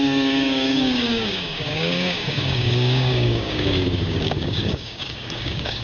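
Two-stroke snowmobile engine revving up and down, its pitch rising and then falling, over steady wind and track hiss. A few sharp knocks and thuds come about four and a half to five and a half seconds in as the rider bails off into the snow. The engine pitch rises again near the end.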